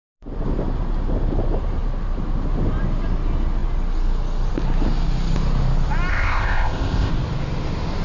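A steady low rumble, with a single sharp click just before five seconds in and one short call that falls in pitch about six seconds in.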